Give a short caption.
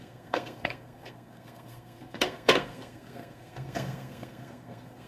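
Metal loaf tins knocking and clattering against a baking tray and each other as freshly baked loaves are turned out of them onto a wire cooling rack.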